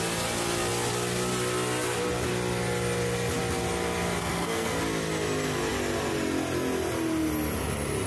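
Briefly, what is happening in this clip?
Gen 3 Coyote 5.0 V8 in a 2020 Mustang GT, breathing through Stainless Works 2-inch long-tube headers, on a chassis dyno.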